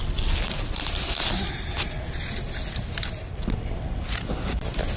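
Crisp crackles and sharp clicks of big mustard leaves being gripped and snapped off by hand, with one loud snap about two-thirds of the way through.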